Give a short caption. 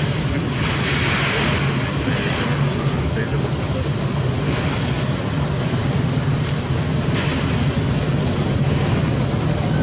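Steady high-pitched drone of insects in the forest, with a low steady rumble underneath and a few hissy swells that come and go.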